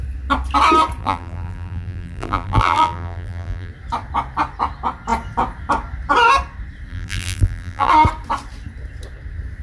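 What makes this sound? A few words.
chicken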